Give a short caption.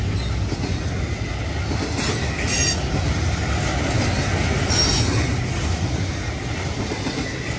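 Freight train cars of an intermodal train rolling past: a steady heavy rumble of steel wheels on rail, with a faint high squeal and a few sharp clicks from the wheels and rail joints.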